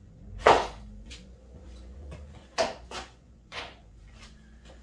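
Knocks and clunks from handling the wooden frame and gantry of a DIY CNC machine: one sharp knock about half a second in, then a few lighter knocks around the middle. A low steady hum runs underneath.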